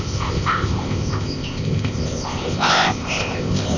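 Small birds chirping faintly in the background, many short high chirps, with one short louder noise about three seconds in.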